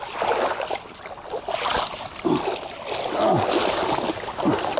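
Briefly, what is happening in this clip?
Long-handled hand net swept through shallow stream water and bankside grass, giving a run of irregular splashes and swishes over the stream's running water.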